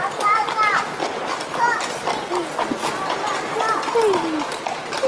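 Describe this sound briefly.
A horse's hooves clopping on a paved street as it pulls a carriage, in an uneven run of sharp knocks, with people's voices talking over it.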